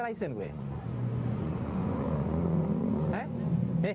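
A motor vehicle's engine running close by, a steady low hum that swells through the middle and fades away about three seconds in. A few words of speech come at the very start.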